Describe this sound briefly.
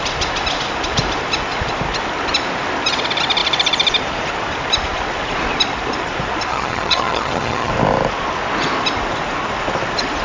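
Crested kingfisher calling.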